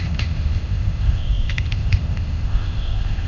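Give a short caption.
Crisp fried pani puri shells cracking and crackling as a finger is pushed through their tops.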